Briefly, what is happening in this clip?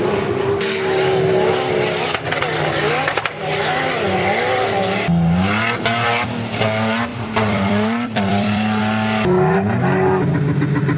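4x4 SUV engines, Toyota Land Cruisers among them, revving hard as they power up and slide across sand dunes, the pitch rising and falling again and again. The sound changes abruptly a few times as one vehicle gives way to another.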